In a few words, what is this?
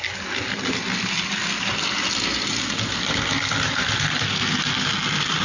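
model train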